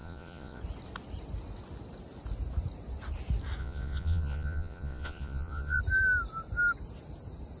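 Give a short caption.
Steady high-pitched drone of an insect chorus.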